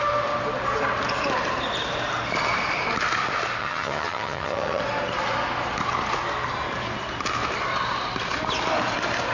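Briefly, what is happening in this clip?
Pickleball paddles hitting a plastic ball in rallies, sharp pops at irregular intervals, over a steady background of indistinct voices.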